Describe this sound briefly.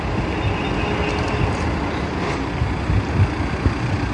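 ÖBB class 2070 diesel-hydraulic shunting locomotive running past on the track, its engine and wheels giving a loud rumble with a brief thin wheel squeal.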